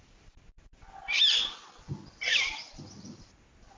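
Two short, faint bird calls, each a falling whistle, one about a second in and another about two and a half seconds in.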